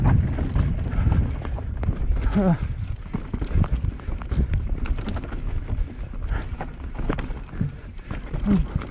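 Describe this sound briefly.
Whyte T-130C RS mountain bike descending a dirt trail at speed: a steady low rumble of knobbly tyres on dirt and wind, broken by frequent rattling clicks from the bike over bumps.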